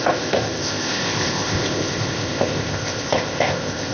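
Steel spoon stirring simmering fish gravy in a wok-shaped pan (kadai), clinking against the pan a few times over a steady sizzle.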